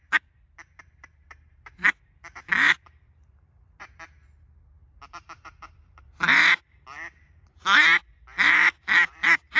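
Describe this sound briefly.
Hand-blown duck call sounding series of mallard-style quacks in groups.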